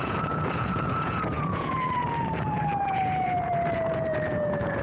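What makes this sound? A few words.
siren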